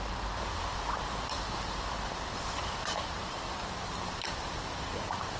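Three sharp clicks, about a second and a half apart, with a few fainter ticks between them, over a low steady rumble.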